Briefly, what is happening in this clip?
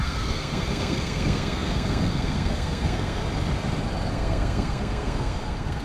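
Road traffic heard from a moving bicycle: a steady rumble of cars and other motor vehicles going by, with a few louder passes.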